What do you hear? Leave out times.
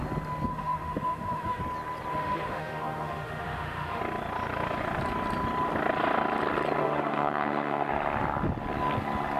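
Bo 105 twin-turbine helicopter flying aerobatic manoeuvres overhead, its rotor and engines heard steadily with gusty, knocking buffeting on the microphone.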